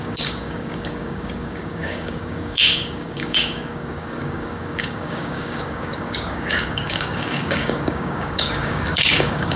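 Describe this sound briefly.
Close-up eating sounds of seafood being peeled by hand and eaten: scattered sharp snaps and cracks of shell with wet chewing.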